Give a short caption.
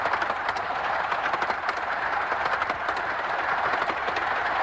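Romney, Hythe & Dymchurch Railway No.5, a 15-inch gauge 4-8-2 miniature steam locomotive, running steadily along the line: an even, unbroken rush of the engine and wheels on the track.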